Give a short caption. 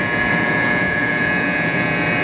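Shinkansen departure warning signal at the platform.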